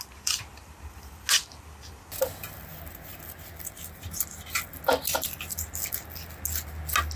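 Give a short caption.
Food-preparation handling sounds.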